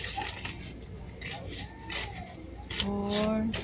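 Paper banknotes being handled and counted by hand, crinkling and flicking as they are sorted. A drawn-out spoken count word comes about three seconds in.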